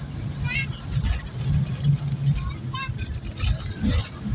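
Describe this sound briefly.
A vehicle's engine running with a continuous low, uneven rumble, with brief faint voices over it now and then.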